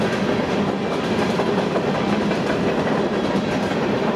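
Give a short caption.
Covered hopper cars of a freight train rolling past close by, their steel wheels giving a steady, loud rumble and clatter on the rails.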